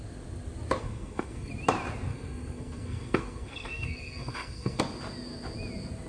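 Tennis rally: racquets strike the ball, with sharp knocks about every one and a half seconds, the loudest about five seconds in, and lighter ticks from the ball bouncing and shoes on the court in between.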